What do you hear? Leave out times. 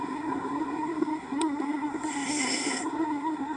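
Underwater sound picked up by a submerged camera: a steady low drone.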